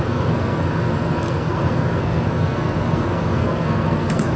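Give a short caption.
Desk circulator fan running steadily with a constant whirring hum.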